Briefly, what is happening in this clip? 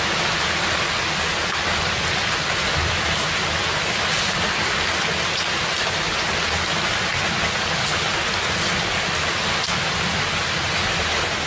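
Steady rain falling, with a few faint clicks.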